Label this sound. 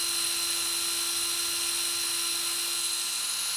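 power tool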